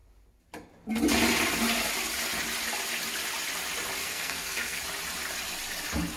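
Flush of a newly installed wall-hung toilet: a click from the flush plate about half a second in, then a loud rush of water from the concealed cistern into the rimless bowl that slowly eases off. A short knock comes near the end.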